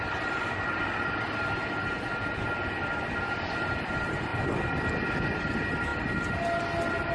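Freight train running by: a steady rumble with several steady high-pitched tones held over it, and a lower tone joining about six and a half seconds in.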